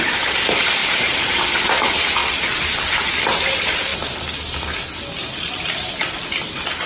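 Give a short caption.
Pomfret steaks frying in hot oil in an aluminium pot.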